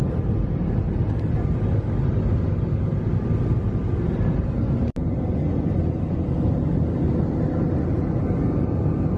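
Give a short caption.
Steady drone of jet engines and rushing air heard inside an airliner cabin in flight.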